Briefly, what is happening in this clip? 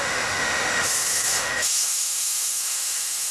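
Thermal Dynamics Cutmaster 60i X plasma cutter cutting through 1-inch steel plate.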